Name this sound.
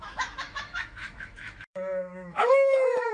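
dog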